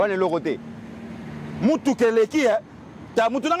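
A man speaking in three short bursts. Between his phrases a steady low engine hum from a road vehicle runs on, dropping slightly in pitch just before the second burst.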